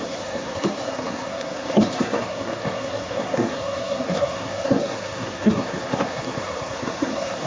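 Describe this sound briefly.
Hand-handling sounds of a cabin air filter change at the car's cowl: clear plastic wrapping crinkling and rustling, and scattered clicks and knocks of plastic cowl and filter parts.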